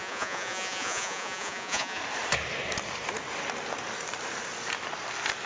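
Ice hockey rink practice sounds: a steady hiss of skates on the ice with sharp knocks and clacks of pucks, sticks and pads every second or so, and a heavier thump about two and a half seconds in.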